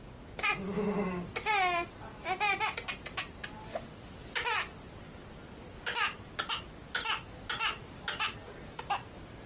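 Baby fussing and crying for attention: a string of short, high-pitched cries and sobs, wanting to be picked up.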